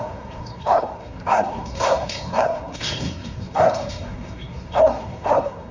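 A working sheepdog barking repeatedly at a pen of sheep to move them, about a dozen short, loud barks at uneven intervals, with the echo of a shed around them.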